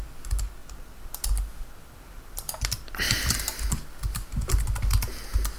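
Single computer-keyboard keys tapped at irregular intervals, short separate clicks with dull low thuds: one-key shortcuts rather than running typing. A brief rustle comes about three seconds in.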